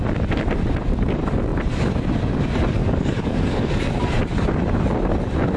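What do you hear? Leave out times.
Loaded coal hopper cars of a long freight train rolling steadily past, wheels clattering on the rails, with wind buffeting the microphone.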